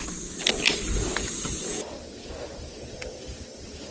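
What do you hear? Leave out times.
Mostly near silence outdoors.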